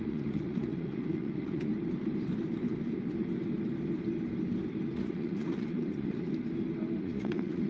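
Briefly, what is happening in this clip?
Steady cabin rumble of a Boeing 737-800 rolling out on the runway after touchdown: its CFM56 turbofans and the rolling airframe heard from inside the passenger cabin, ground spoilers deployed.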